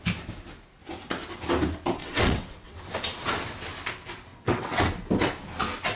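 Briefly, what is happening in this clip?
Cardboard box being opened by hand: the outer sleeve slid off and the inner box's flaps lifted, with irregular scrapes, rustles and light knocks of card on card.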